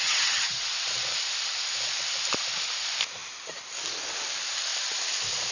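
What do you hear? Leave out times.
Ceps (porcini) frying in a cast iron pan, a steady sizzle and hiss as the moisture cooks out of them.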